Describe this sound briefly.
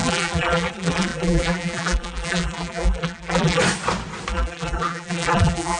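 French bulldog tearing and scratching at a cardboard box from inside it: cardboard ripping, crumpling and scraping in irregular bursts, mixed with the dog's own vocal noises.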